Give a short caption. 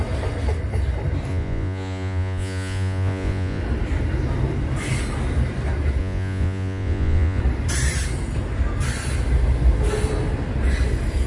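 Container freight train rolling past at speed: a steady rumble of wagons and wheels on the rails with scattered clicks.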